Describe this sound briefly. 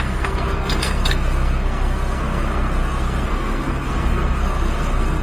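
Truck engine running steadily to power a truck-mounted hydraulic crane as it lifts a man in a harness.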